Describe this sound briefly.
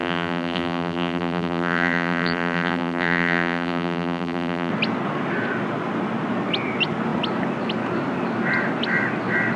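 Domestic birds calling over a steady background hiss.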